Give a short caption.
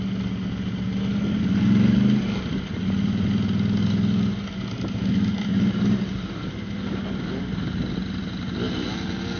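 Off-road vehicle engine idling steadily, revved up in short swells several times.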